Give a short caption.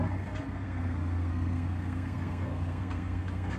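Volvo tracked excavator's diesel engine running steadily with the hydraulics working. Several bursts of clattering knocks as bucket loads of dirt and debris drop into a metal dump trailer.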